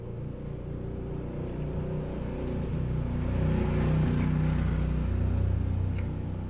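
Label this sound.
vehicle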